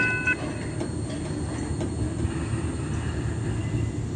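Double-stack container freight train rolling away down the track with a steady low noise. A high, multi-tone squeal from the wheels cuts off about half a second in.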